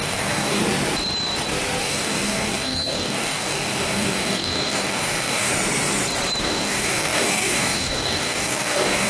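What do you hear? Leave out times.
Bottom-gusseting bubble envelope making machine running.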